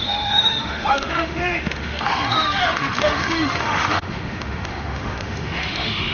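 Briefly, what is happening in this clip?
Coaches and spectators shouting from the sideline of a youth football game.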